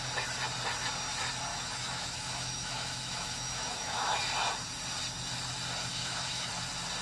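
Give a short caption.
Audio of a short video clip playing on a phone.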